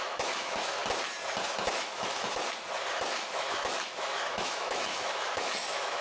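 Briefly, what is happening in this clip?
Rapid pistol fire at a practical shooting match.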